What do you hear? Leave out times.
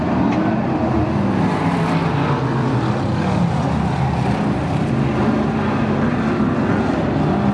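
Several BRISCA F1 stock cars' V8 engines racing, rising and falling in pitch as the cars accelerate down the straights and lift for the turns.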